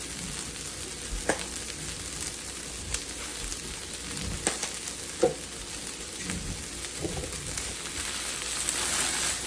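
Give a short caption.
Sliced bell peppers and onions sizzling on a hot electric griddle, with scattered clicks and scrapes of a utensil stirring them.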